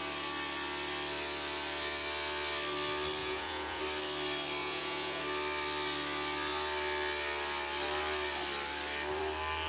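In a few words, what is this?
disc sander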